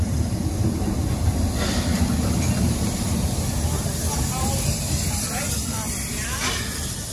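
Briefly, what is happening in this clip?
Narrow-gauge steam locomotive No. 99 4011-5 of the Rasender Roland pulling in alongside the platform: a heavy, close rumble of the engine and wheels with steam hissing.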